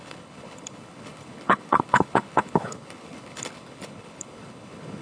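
A quick run of about six computer keyboard keystrokes a couple of seconds in, otherwise near silence with a few faint ticks.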